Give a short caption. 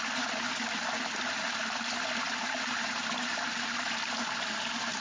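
Shallow rocky brook running and trickling over stones: a steady babble of flowing water.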